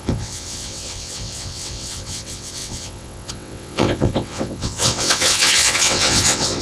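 A blending brush rubbing faintly on paper, then paper rustling and crackling as Post-it note masks and paper are lifted off the card front, starting with a sharp tap about three and a half seconds in and growing busier toward the end.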